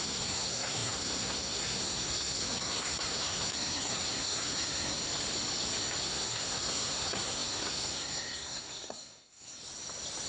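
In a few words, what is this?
insects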